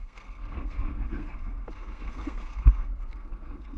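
Plastic tarp rustling and crinkling as it is pulled off snow, with one sharp thump about three seconds in, over a steady low rumble.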